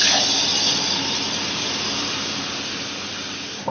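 Kitchen faucet running water into a drinking glass: a steady rush that starts suddenly, grows gradually softer, and cuts off just before the end as the tap is shut.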